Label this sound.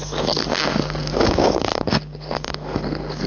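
rustling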